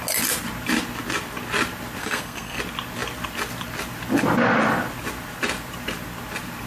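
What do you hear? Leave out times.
Close-up crunching and chewing of white corn tortilla chips dipped in cheese dip, heard as scattered short crisp crunches.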